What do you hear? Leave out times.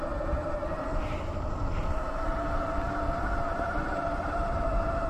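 Electric bike's motor whining steadily under way.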